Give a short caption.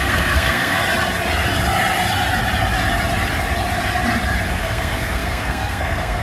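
Coaches of a steam-hauled passenger train rolling past on the rails: a steady rumble of wheels on track that slowly fades as the train draws away.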